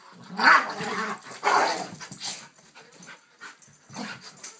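Two dogs, a yellow Labrador and a black dog, play-fighting, giving short bursts of play vocalizations. The loudest come about a half and one and a half seconds in, followed by a quieter lull and a smaller burst near the end.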